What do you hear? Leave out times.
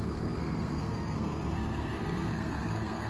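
A 6.7-litre Cummins six-cylinder diesel idling: a steady, even low rumble.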